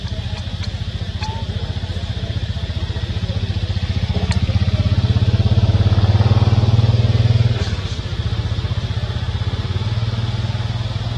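Motorcycle engine running with a low, pulsing hum that grows louder, then drops away suddenly about seven and a half seconds in and carries on more quietly.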